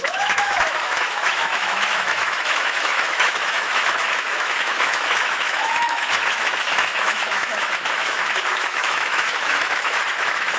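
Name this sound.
audience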